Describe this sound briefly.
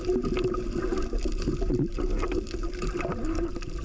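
Underwater sound picked up by a submerged camera: a muffled, steady rush of moving water with scattered clicks throughout.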